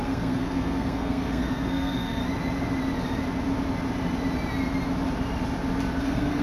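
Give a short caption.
Diesel railcar running along the track, heard from inside: a steady loud rumble and drone, with wind blowing across the microphone through an open window. Faint high wheel squeals come in briefly now and then.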